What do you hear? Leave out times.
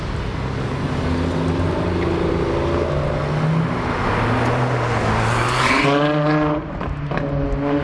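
Supercar engines revving and accelerating hard, the engine pitch climbing in several rising sweeps as the revs build through the gears.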